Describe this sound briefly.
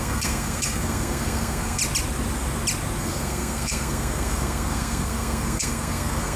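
Hummingbird softly singing: faint, very short, high chip notes, about ten of them at uneven intervals, a few in quick pairs.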